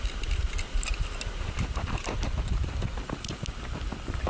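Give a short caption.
Scattered small clicks and taps from a pike tip-up's spool and frame being handled and set over the ice hole, with a steady low rumble of wind on the microphone.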